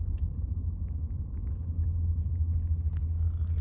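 Low, steady rumble of a hybrid car being driven, heard from inside the cabin, with a few faint ticks.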